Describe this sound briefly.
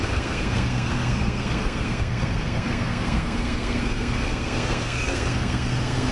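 Wind and airflow rushing loudly over the onboard microphone of an Art-Tech Diamond 2500 radio-controlled electric motor glider in flight. Under it runs the steady low drone of its electric motor and propeller.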